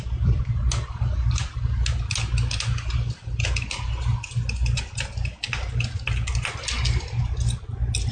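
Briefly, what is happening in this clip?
Light irregular clicks and ticks of a precision screwdriver and small parts being handled on an iPhone display assembly, over a low steady hum.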